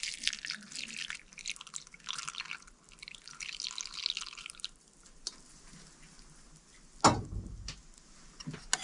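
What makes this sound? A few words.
spoon and bowl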